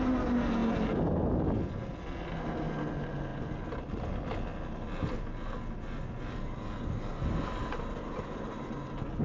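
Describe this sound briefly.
Talaria Sting R electric dirt bike's motor and chain drive whining under a steady low rush of wind.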